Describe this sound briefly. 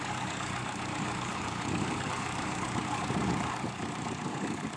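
Grey Ferguson tractor's engine running steadily as it pulls a plough.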